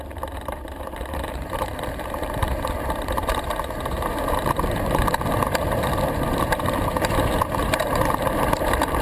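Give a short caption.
Mountain bike rolling fast downhill over grass and a dirt track: a steady rushing rumble of knobby tyres with many small rattles and knocks from the bike.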